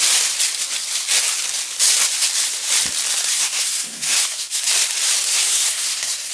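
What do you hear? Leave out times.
Dry fallen leaves crunching and crackling under the footsteps of a person and a small dog walking through them. The crackles are irregular and dense.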